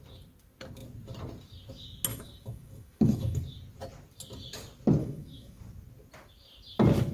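Small metal hand tool clicking and scraping against the flywheel hub of a JLO 292 two-stroke engine as it is worked loose, with three heavier knocks about two seconds apart, starting about two and a half seconds in.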